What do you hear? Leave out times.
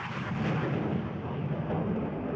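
Jet noise from an F-4F Phantom II's twin J79 turbojets flying low display passes.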